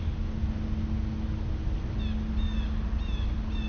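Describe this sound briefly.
A bird calling: one falling note.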